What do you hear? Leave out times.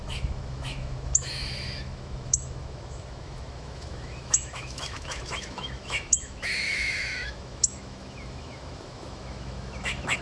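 Backyard songbirds calling.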